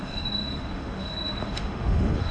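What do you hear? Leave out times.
Streetcar wheels squealing on the rails.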